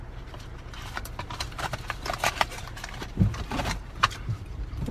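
Steady low rumble of a car engine heard inside the cabin. Over it, from about a second in, comes a run of small clicks and rustles from handling and chewing fast-food sandwiches, with two louder knocks near the middle.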